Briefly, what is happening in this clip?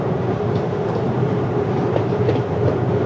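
Zilker Eagle miniature train running along its track.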